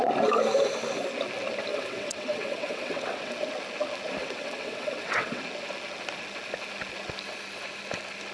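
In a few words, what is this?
scuba bubbles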